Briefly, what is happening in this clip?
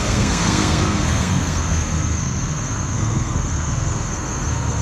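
Steady street traffic noise: motor vehicles running along a road with a constant low rumble, and faint voices mixed in.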